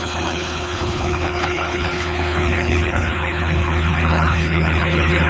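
Electric 6S SAB Goblin 570 RC helicopter's rotor and motor humming at a steady pitch, growing louder as it comes in low and settles onto the grass.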